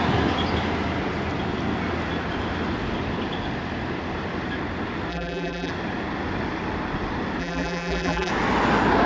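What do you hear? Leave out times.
A Scania fire engine's (aerial rescue pump's) diesel engine running as the truck pulls slowly out of the station.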